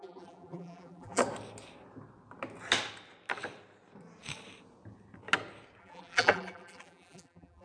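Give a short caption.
A hand carving tool making short cuts in a wooden bead moulding as the last small details are carved: about seven sharp scraping cuts, irregularly spaced.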